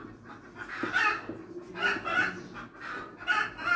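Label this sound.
chicken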